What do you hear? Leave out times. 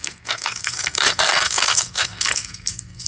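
A small plastic bag rustling and crinkling as it is handled.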